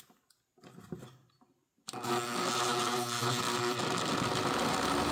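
Handheld rotary tool switched on about one and a half seconds in after a few faint handling clicks, then running steadily as it spins a magnetic reduction gear train of magnet-studded wheels, its pitch climbing slightly near the end as it speeds up.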